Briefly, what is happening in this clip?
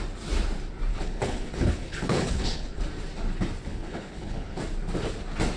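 Boxing gloves landing punches during sparring: irregular sharp impacts, a few much louder than the rest.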